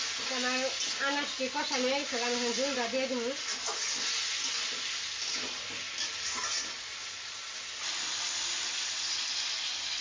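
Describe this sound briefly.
Ash gourd pieces sizzling in hot oil in a steel wok as they are stir-fried, with the stirring spoon scraping through them.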